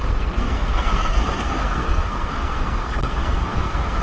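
Wind rumbling on the microphone over the steady hum of a fat bike's wide tyres rolling on asphalt.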